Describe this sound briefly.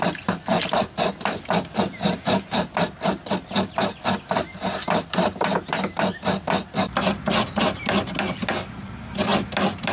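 Coconut being scraped on a hand-cranked coconut scraper.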